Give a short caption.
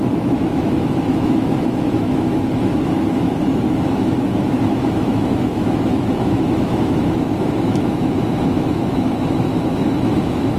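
Steady engine and airflow noise inside an airliner cabin as the plane descends to land: an even, loud rumble with no change.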